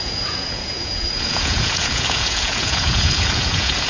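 A wok of chicken and water spinach cooking over a wood fire: a steady hiss with faint crackles, louder from about one and a half seconds in.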